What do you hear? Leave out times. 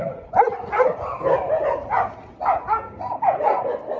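Many dogs barking.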